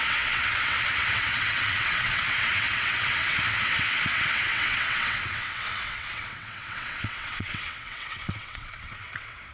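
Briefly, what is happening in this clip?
Skis hissing and scraping over spring snow, with wind rushing on a head-mounted camera's microphone.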